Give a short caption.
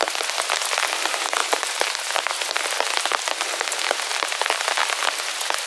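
Steady rain falling: an even hiss with many close, sharp drop hits scattered through it.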